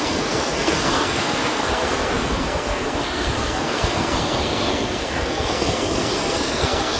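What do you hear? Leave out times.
Small ocean surf breaking and washing up a sand beach, a steady wash of water, with wind buffeting the microphone in a low rumble.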